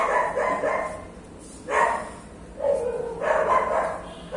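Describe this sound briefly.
Short, high-pitched vocal calls, about ten of them, coming in irregular bursts.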